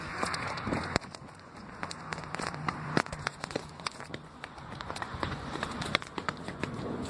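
Rustling and scattered crackling clicks from a phone being carried against clothing, the fabric rubbing over the microphone as the person walks.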